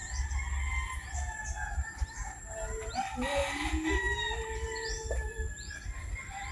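A rooster crows once, faintly: one long call starting about two and a half seconds in that rises in steps and then holds. Small birds chirp repeatedly throughout.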